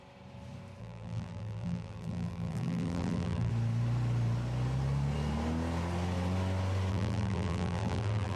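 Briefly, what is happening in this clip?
UAZ-469 off-roader's engine revving hard under load as it climbs a steep, rutted forest slope.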